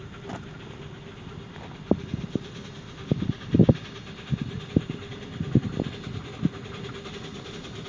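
Miniature steam locomotive running in the distance and drawing closer, a faint steady background with a scattering of sharp, irregular knocks in the middle.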